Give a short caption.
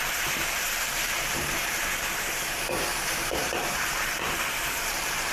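Marinated beef strips sizzling in hot oil in a wok, with a metal wok spatula scraping and clinking against the wok as the beef is flipped and stirred.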